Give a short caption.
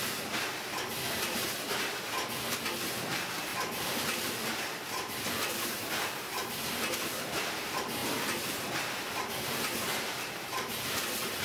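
VFS5000FS vertical form-fill-seal packaging machine and its bag-output conveyor running steadily: a continuous clatter of many rapid clicks over a constant hiss.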